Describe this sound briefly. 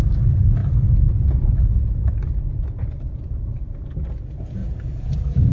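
A car driving slowly over a gravel lane and a concrete driveway, heard from inside the cabin: a steady low rumble of engine and tyres, with scattered small clicks and rattles.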